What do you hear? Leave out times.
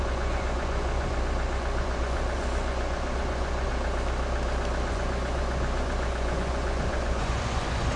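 Car engine running steadily at idle.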